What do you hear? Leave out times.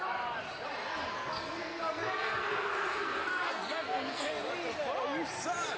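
Basketball dribbling and bouncing on a hardwood gym floor during a game, with players' and onlookers' voices echoing in the large gym.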